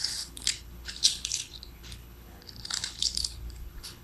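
Boiled duck egg (balut) shell crackling and snapping as fingers peel it away, in short clusters of sharp clicks.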